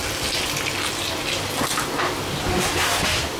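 Boiling water poured from a kettle in a thin stream onto rice and pigeon peas in a pan, a faint steady splashing. A few short, louder knocks come near the end.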